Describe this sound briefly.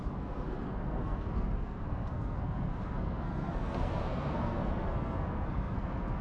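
Steady outdoor background rumble, heaviest in the low range.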